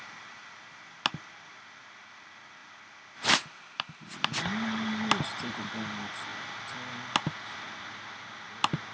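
Computer mouse clicks, single and in quick pairs, from selecting stroke weights in drop-down menus, with one louder knock a little under three and a half seconds in. A short hummed 'mm' from a voice about four and a half seconds in.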